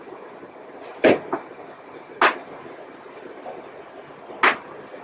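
Chalk writing on a blackboard: a few short, sharp chalk taps and strokes, four in all, spread through a faint room hum.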